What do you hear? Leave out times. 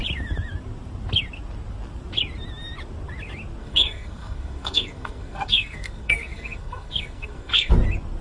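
Small bird chirping over and over in quick, varied high chirps and short whistles.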